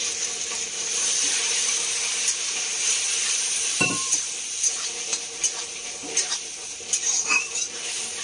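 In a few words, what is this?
frying and stirring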